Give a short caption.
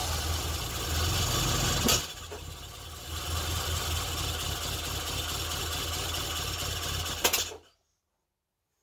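A classic Mini's A-series four-cylinder engine firing for the first time after a rebuild.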